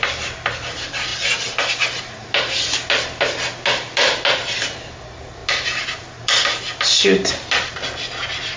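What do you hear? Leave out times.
Writing on a small handheld wooden-framed chalkboard: quick scratchy strokes in irregular bursts.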